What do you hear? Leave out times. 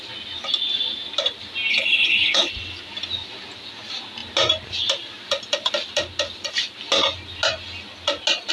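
Wire whisk stirring soaked tapioca pearls into milk in a glass bowl, its wires clicking and tapping irregularly against the glass.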